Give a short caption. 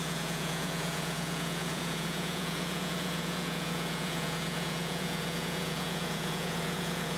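Wood-Mizer LT35 portable band sawmill's engine running steadily at speed.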